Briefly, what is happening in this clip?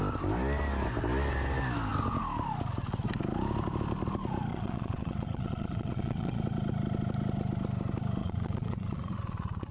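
TRS trials motorcycle's two-stroke engine running under a rider's throttle.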